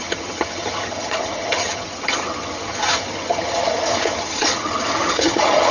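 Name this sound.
caustic soda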